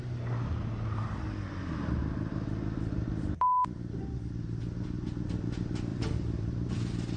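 Sport motorcycle engine running steadily while riding, heard from the rider's camera. About halfway through, the engine sound cuts out for a moment under a single short beep tone.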